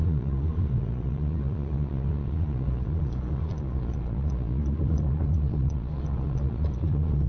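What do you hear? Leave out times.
Steady low road and engine rumble of a car driving at highway speed, heard from inside the cabin.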